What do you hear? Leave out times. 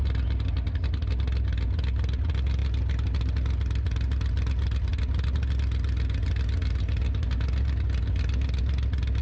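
Race vehicle engine idling steadily, a continuous low drone with no revving runs.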